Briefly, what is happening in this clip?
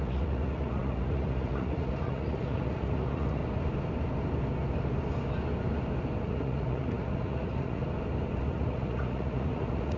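Mercedes-Benz Citaro city bus's diesel engine idling steadily while the bus stands still, heard from inside the passenger cabin as a constant low hum.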